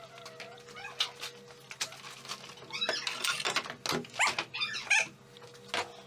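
A cat meowing several times, with the loudest calls about four and five seconds in, among light clicks and knocks over a faint steady hum.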